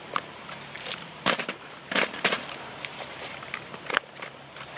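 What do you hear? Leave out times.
Drill rifles clacking as a drill team catches, slaps and grounds them.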